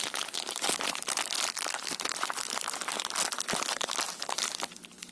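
Plastic parts bag crinkling and crackling as it is handled to get a model-kit tyre out, a rapid run of small clicks that dies away near the end.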